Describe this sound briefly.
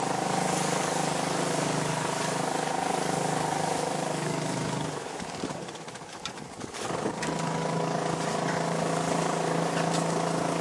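Small outboard motor on a canoe running at a steady, even pitch.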